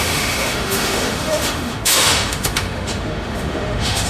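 Steady low street-traffic rumble, with one short, loud burst of hissing noise about halfway through.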